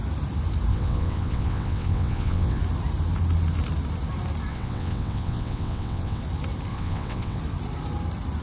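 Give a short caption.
Tomahawk steak sizzling steadily as it cooks over high heat.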